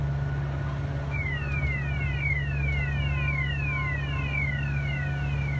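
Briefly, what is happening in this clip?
Diesel engine of a one-third scale Flying Scotsman replica miniature locomotive running steadily, heard from the carriage behind.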